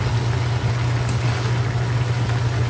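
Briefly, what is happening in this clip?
Bottle gourd and chicken sizzling in a metal wok, with a few sharp clicks against the pan, over a steady low hum.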